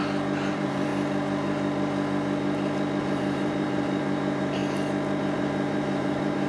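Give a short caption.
Steady background hum with several even pitches at once, unchanging in level.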